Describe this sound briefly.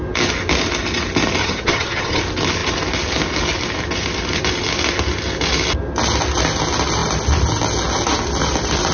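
Arc welder crackling and sizzling as a bead is run on steel frame tubing. Two welds.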